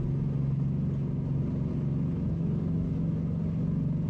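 Vehicle engine running steadily as it pushes through floodwater, heard from inside the cabin, with the rush and splash of the bow wave over it. The engine note steps up slightly about one and a half seconds in.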